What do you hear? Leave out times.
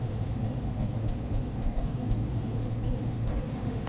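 Marker squeaking on a glass lightboard while writing: a dozen or so short, high chirps at irregular intervals, each one a pen stroke. A faint steady hum lies underneath.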